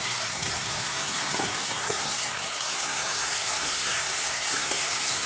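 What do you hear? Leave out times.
Elephant apple slices frying in oil in a kadai with a steady sizzle while a steel spatula stirs them, with a few short scrapes and knocks against the pan.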